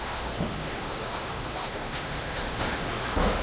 新建國市場, Taichung City - New large market
Walking through the market